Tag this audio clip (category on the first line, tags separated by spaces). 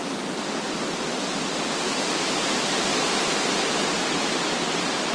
Soundscapes > Other
gusts howling wind wind-chimes